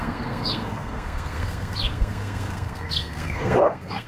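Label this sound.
dog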